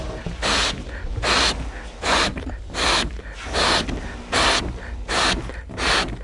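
People blowing up rubber balloons by mouth, with quick, rhythmic breaths and puffs of air a little more than once a second.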